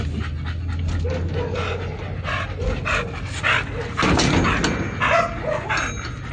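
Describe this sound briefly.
American bully dog panting quickly and steadily, close to the microphone.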